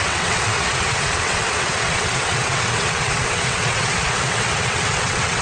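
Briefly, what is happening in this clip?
Park fountain running: many water jets arcing and splashing into a stone basin, a steady, even rush of water.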